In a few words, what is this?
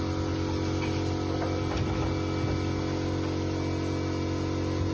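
power tool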